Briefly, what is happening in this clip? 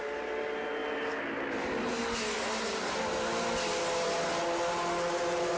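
Race car engine running at high revs over a steady hiss.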